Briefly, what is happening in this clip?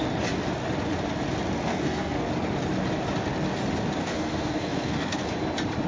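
Fischbein Dumpy MP100 bag-stitching machine and its carousel chain conveyor running steadily, with scattered clicks through the steady machine noise.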